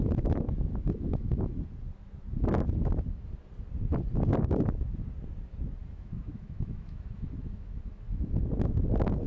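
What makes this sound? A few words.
wind noise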